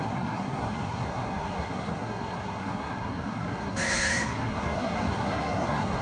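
An American crow caws once, a single short call about four seconds in, over steady outdoor background noise.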